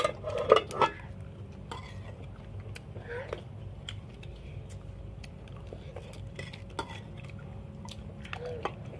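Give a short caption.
Metal spoons clinking and scraping against ceramic plates and bowls during a meal. Scattered light taps.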